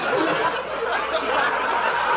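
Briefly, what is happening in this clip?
Studio audience laughing.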